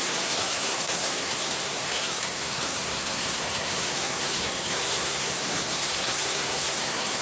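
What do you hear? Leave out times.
Heavy rain pouring onto standing water and wet pavement.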